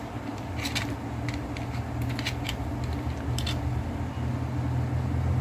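Small, irregular clicks and light scrapes of hands handling an Olympus OM-1 film camera body, mostly in the first four seconds, over a steady low hum.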